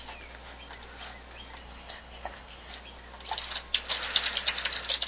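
Computer keyboard typing, faint: a few scattered clicks, then a quick run of keystrokes from about three and a half seconds in.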